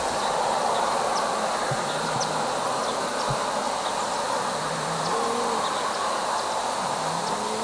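A few low, soft hooting calls spread through, the last one rising in pitch near the end, over a steady hiss.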